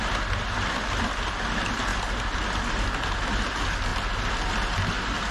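HO scale model freight train of Koki 104 container wagons rolling along elevated Kato Unitrack, giving a steady rattle of many small metal wheels on the rails.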